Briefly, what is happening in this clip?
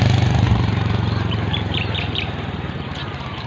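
A motor vehicle passing close by.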